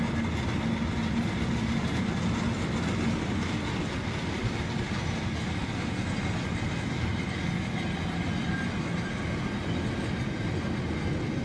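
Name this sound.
electric train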